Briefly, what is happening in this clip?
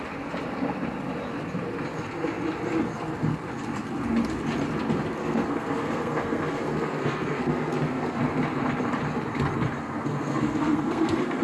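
HO scale model train, an electric locomotive hauling passenger coaches, running on PIKO track. The motor and the wheels on the rails grow steadily louder as it approaches.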